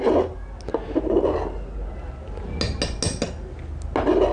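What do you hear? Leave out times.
Kitchen knife scraping minced garlic across a plastic cutting board and tapping it into a wooden mortar. It makes a run of short scrapes.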